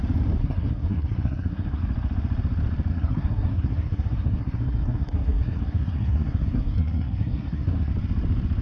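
CFMoto 520S ATV's single-cylinder engine running steadily as the quad rides over a rough grass track.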